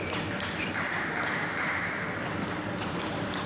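Table tennis ball clicking off the bats and the table in a rally, a series of sharp, irregular clicks that ring briefly in a large hall.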